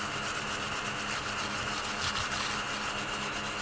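Scratch-off card being rubbed with a handheld scratcher to clear its coating: continuous dry rubbing and scraping.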